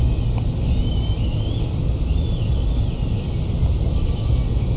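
Steady low rumble of background noise coming through a video-call microphone, with faint, high, wavering chirps during the first half.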